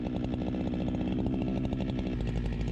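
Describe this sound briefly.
Large two-stroke chainsaw with a long bar cutting the face notch into a 26-inch Douglas fir. The engine revs up and falls back again and again as the saw goes into and out of the cut.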